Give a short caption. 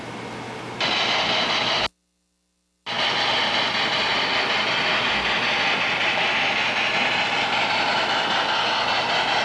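O scale model freight train rolling along the track: a steady, loud rushing run noise.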